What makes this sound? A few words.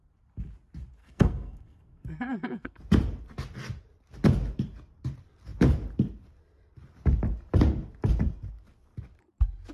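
knocking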